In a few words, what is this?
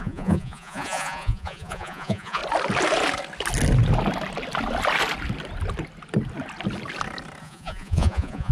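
kayak paddle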